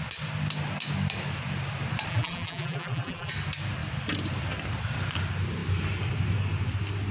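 Sharp metallic clinks and taps, about a dozen, mostly in the first four seconds or so, as pliers work a housing loose on a Mercedes-Benz OM366 diesel cylinder head. A steady low hum runs underneath.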